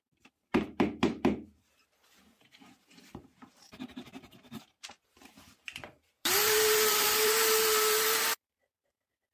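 Four quick knocks on wood, then a hand saw rasping as it trims a dowel flush. A cordless drill then runs steadily for about two seconds, boring into pine, and stops suddenly.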